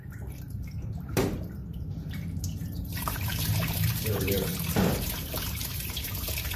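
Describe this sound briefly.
Engine coolant dripping and trickling out of an engine block drain, with a few sharp clicks of tools.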